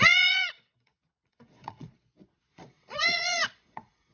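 Goat kid screaming while her horn buds are burned with a disbudding iron: two loud, high bleats, one at the start and another about three seconds in.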